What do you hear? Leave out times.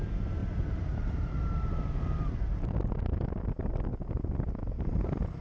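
Cruiser motorcycle engine running on the road, mixed with heavy wind noise on the microphone. The engine note drops a few times as the revs fall.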